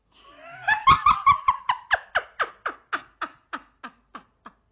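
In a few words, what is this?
laughter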